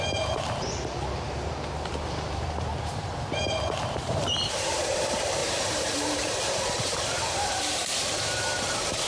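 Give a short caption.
Footsteps and rustling as someone pushes through dense, large-leaved undergrowth.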